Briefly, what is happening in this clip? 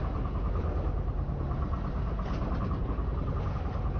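Small boat engine running steadily, with a fast even pulsing and a constant low rumble.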